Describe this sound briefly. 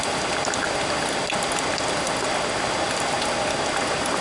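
Underwater coral-reef ambience recorded underwater.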